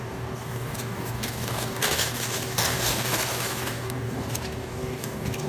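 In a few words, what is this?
wrapping paper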